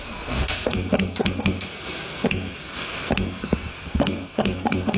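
Airsoft BBs striking plywood and wooden stud walls: irregular sharp knocks and ticks. A quick cluster of about eight comes about a second in, then single hits, then another cluster near the end.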